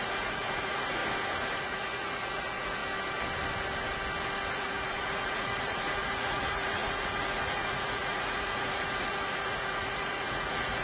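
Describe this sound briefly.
Electric motor and propeller of a Tek Sumo flying wing, heard from its onboard camera, spinning up quickly to a steady high whine that holds for the rest of the flight.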